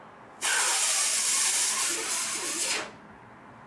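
Breath blown onto a smartphone held to the lips: one steady, breathy hiss lasting about two and a half seconds, starting just after the beginning and stopping sharply.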